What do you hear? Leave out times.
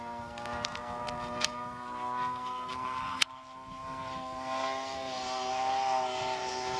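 Single-cylinder two-stroke Zenoah G62 gas engine and propeller of a giant-scale RC airplane in flight.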